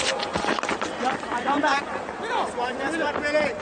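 A single sharp knock of a cricket bat striking the ball about a second in, followed by scattered voices from the field.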